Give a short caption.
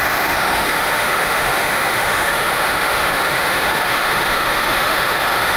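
Hand-held propane torch burning steadily, an even hiss with no change in level.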